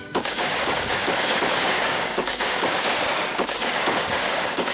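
A sustained volley of rifle fire from several guns: many overlapping shots, with distinct sharp cracks several times a second, starting about a third of a second in.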